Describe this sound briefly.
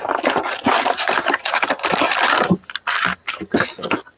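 Plastic wrapping on a box of trading cards being torn open, with crinkling and handling clicks.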